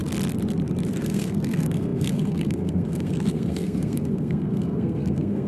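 Plastic food wrapping crinkling and crackling in irregular bursts as it is handled, over the steady low drone of a Boeing 787-9 airliner cabin in flight.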